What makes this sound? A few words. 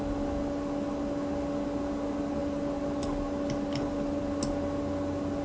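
computer mouse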